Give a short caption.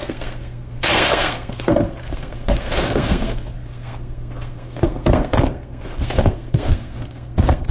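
Tissue paper rustling and crinkling as a sneaker is unwrapped from its shoebox.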